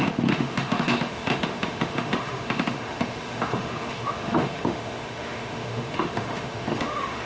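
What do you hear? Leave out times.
Slow work on a toggle-clamp pen press: scattered light clicks and knocks, with a few short faint squeaks, as a small spacer is pressed into a wooden pen barrel.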